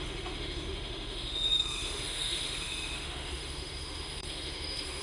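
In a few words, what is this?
train horn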